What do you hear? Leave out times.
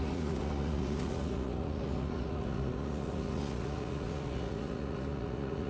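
Cat K-series small wheel loader's diesel engine running steadily, rising and falling in pitch as the machine is worked in hydrostatic drive.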